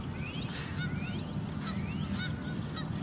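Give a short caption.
Short bird calls repeating on and off over a steady low rumble.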